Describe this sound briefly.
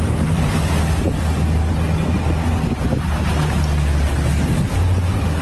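Boat motor running steadily at speed, a low even drone, with wind rushing over the microphone and water splashing and hissing past the hull.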